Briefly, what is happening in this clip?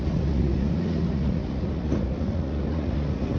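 Steady low vehicle rumble.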